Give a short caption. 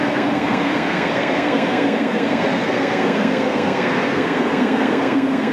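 Trains running through the station.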